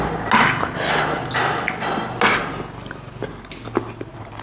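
Metal fork clinking against a ceramic plate of food, two sharp clinks about two seconds apart, then quieter chewing with a few small clicks.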